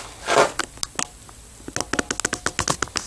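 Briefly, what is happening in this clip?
A Simson S50 moped being wheeled by hand.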